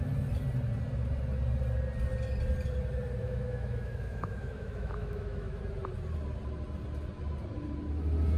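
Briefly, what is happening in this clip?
City transit bus under way, its engine rumbling low.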